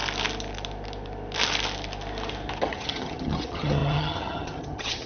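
Clear plastic bag crinkling as makeup brushes are handled and pulled out of it, with a brief louder rustle about one and a half seconds in.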